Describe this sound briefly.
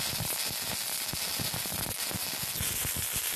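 Wire-feed (MIG) welding arc crackling and sizzling as a bead is laid along a steel tube where it meets a steel plate.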